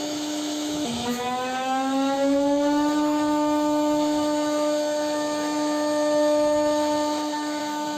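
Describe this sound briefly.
CNC router spindle running as its bit routes a groove into a solid wood door panel.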